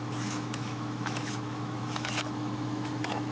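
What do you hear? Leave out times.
T-fal air fryer running on its cooking cycle at 180 degrees: a steady fan whir with a low hum, and scattered faint clicks and crackles.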